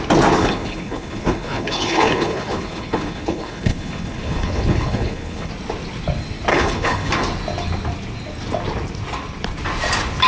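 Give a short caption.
Footsteps and knocks on corrugated steel roof sheets.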